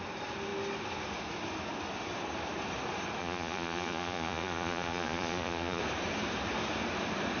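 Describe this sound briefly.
Electric-locomotive-hauled intermodal freight train of container wagons approaching and rolling past.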